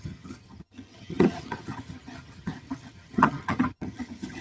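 Scattered knocks and rustles: a plastic bucket stuck over a German Shepherd's head, bumping and scraping as the dog runs about with it.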